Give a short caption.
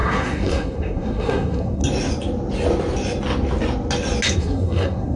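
Fork and spoon clinking and scraping against a ceramic noodle bowl during a meal.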